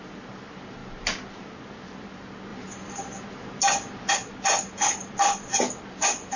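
Cassava fries tossed in a stainless steel mixing bowl: a run of about eight sharp clatters, about three a second, each with a faint metallic ring, in the second half. A single click about a second in.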